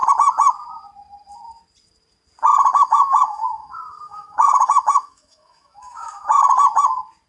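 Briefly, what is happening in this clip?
Zebra dove (perkutut) singing: four phrases of rapid, pulsing coos, each a quick run of staccato notes trailing off into a softer coo.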